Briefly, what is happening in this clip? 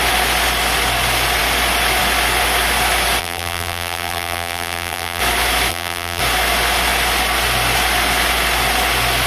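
CNC-converted X2D mini milling machine running steadily.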